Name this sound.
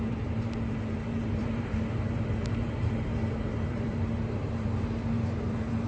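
machine hum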